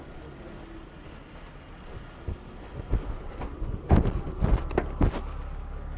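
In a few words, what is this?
car hatch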